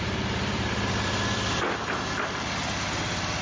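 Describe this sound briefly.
Homemade bandsaw sawmill's engine running steadily.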